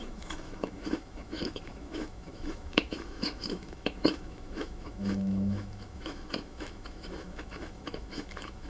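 Close-up chewing of a chocolate chip cookie: soft crunches and wet mouth clicks, with a brief low hum about five and a half seconds in.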